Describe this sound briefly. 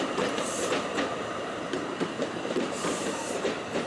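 NJ Transit ALP-46A electric locomotive's horn sounding two blasts.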